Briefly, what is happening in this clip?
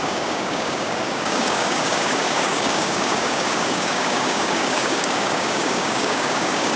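River water rushing over rocky shoals: a steady wash of noise.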